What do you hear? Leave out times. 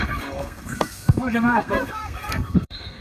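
Football players shouting and calling across the pitch, with several sharp thuds of the ball being kicked.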